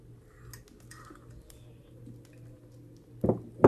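Two short, loud puffs drawn on a briar tobacco pipe near the end, over a low steady hum with faint small clicks.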